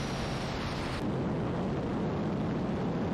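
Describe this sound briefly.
Engines at full throttle in a high-speed acceleration run, with heavy wind rush on an outside-mounted microphone. The engine note climbs in pitch through several gear changes.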